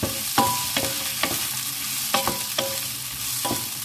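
Wooden spatula stir-frying sliced red peppers and ginger in a hot non-stick wok: a steady sizzle, with irregular knocks of the spatula against the pan, about seven, several leaving a brief ring.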